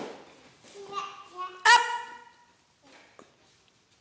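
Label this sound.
child voice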